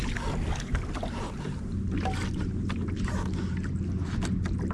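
Wind and lapping water at a small kayak on open sea, with scattered small ticks. A steady low hum comes in about one and a half seconds in.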